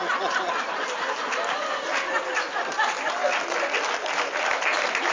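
Audience applauding steadily, with a few voices mixed in.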